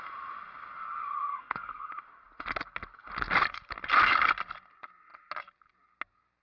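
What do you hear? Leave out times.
Motorcycle at road speed, heard on the bike-mounted camera as a steady rush of wind and road noise.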